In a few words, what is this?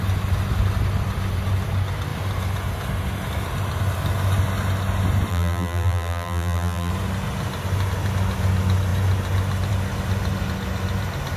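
combine harvester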